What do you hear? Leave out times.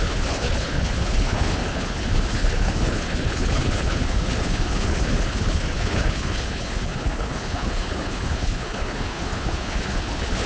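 Tall waterfall crashing into its plunge pool: a steady, unbroken rush of falling water.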